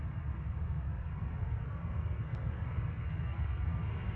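Distant CFM56 jet engines of an Airbus A320 running at takeoff thrust as the airliner accelerates down the runway, a steady jet noise whose whine grows slightly toward the end. Heavy low wind rumble on the phone microphone runs under it.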